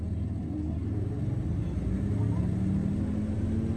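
Nissan Diesel Space Runner city bus's diesel engine accelerating, heard from on board: a low, steady running note that grows louder and rises in pitch from about halfway through as the bus picks up speed.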